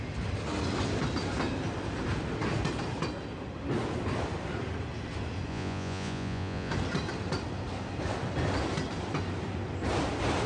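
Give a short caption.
Freight train of boxcars and autorack cars rolling past close by: a steady rumble with a constant, irregular clatter of steel wheels clicking over rail joints.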